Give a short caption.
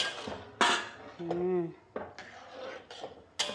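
Metal spatula knocking and scraping against an aluminium wok while stirring bamboo shoots in coconut milk: a series of sharp clinks.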